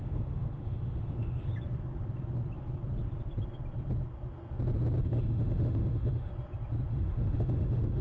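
A low, steady rumble, louder from about five seconds in, with faint calls of bald eagles over it: short, high, chittering notes that step downward, about a second in and again near the middle.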